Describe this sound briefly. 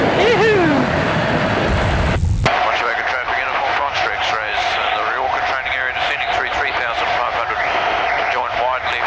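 Aerobatic biplane's engine and propeller running steadily, with rushing air, heard from the cockpit.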